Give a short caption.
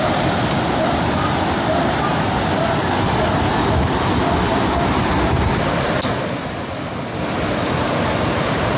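Fast, muddy floodwater rushing in a steady, even roar.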